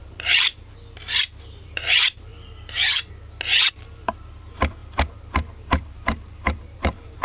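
Five rasping scrapes about a second apart, then a run of about ten short, sharp taps, evenly spaced at nearly three a second, over a low steady hum.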